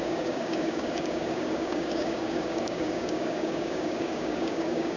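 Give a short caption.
Steady mechanical hum with a constant tone, unchanging in level, with a few faint light ticks over it.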